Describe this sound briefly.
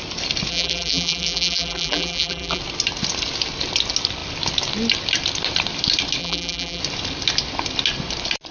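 Bean vadai patties deep-frying in hot oil in a steel pan.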